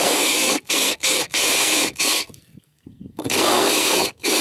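Power drill with a stepped cone bit boring out a hole in a camper van's roof panel, the trigger worked in a string of short bursts with a pause of about a second in the middle.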